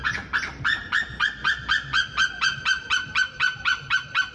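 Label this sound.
bird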